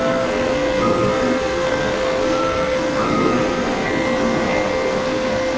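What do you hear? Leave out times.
Clarinet, violin and harp trio in a very quiet passage: one soft, steady note held throughout, with brief faint higher notes dotted over it, all over a steady hiss.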